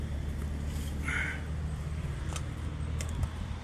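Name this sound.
truck engine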